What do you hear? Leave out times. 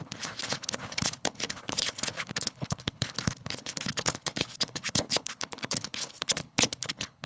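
Rats running.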